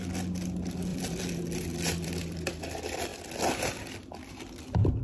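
Clear plastic packaging bag crinkling and rustling as it is handled and opened, with a single dull thump about four and a half seconds in.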